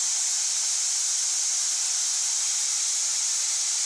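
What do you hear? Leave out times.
Rig-mounted diamond core drill running steadily under load as its water-cooled core bit cuts down through a concrete floor slab: a loud, even high-pitched whirring hiss with a faint steady hum beneath.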